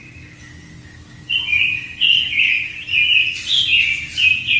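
A bird singing: a quick run of short chirping notes that step up and down in pitch, starting about one and a half seconds in, over a low steady hum.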